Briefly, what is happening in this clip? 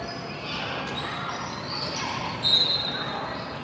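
Basketball game on a hardwood court: the ball bouncing and voices from players and spectators.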